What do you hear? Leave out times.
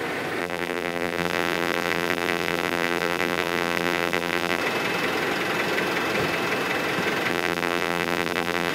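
Emergency vehicles idling at a crash scene: a steady engine rumble with a constant hum.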